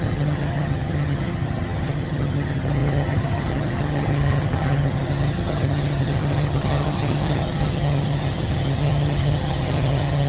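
WDM3D diesel locomotive's 16-cylinder ALCO engine running loud and steady with a deep hum as the locomotive moves slowly past close by.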